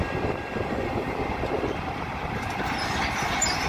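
Liebherr R924B crawler excavator travelling on its steel tracks: the track chains clank and rattle steadily over the running diesel engine. High squeals from the tracks and rollers join in about three seconds in.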